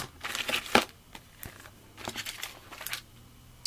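Plastic packaging of craft embellishment packs crinkling and rustling in irregular bursts as they are handled, with a few sharp clicks.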